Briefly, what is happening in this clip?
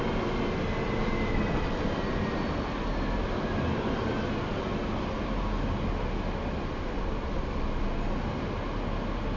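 Double-decker bus running in service.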